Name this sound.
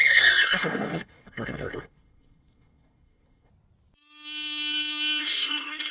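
gibbon, mosquito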